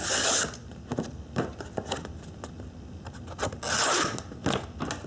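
Custom Willem Steenkamp FLL-13 linerlock flipper knife slicing through a sheet of paper held in the air: two short slicing strokes, one near the start and one about three and a half seconds in, with another starting just at the end, and light paper rustles and crinkles between.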